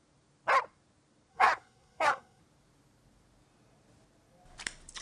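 A dog barking three times, short loud barks spaced under a second apart, then a few softer clicks near the end.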